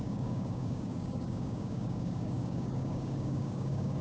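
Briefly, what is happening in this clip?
Car's engine and road noise heard from inside the cabin while driving, a steady low drone that swells and eases slightly with the road.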